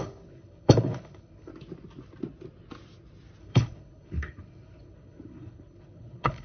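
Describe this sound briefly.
Kitchen clatter: a metal spoon clinking against a drinking glass and a swing-top glass jar, with glass and jars set down and knocked on the counter. A couple of dozen separate clinks and knocks at irregular intervals, a few ringing briefly.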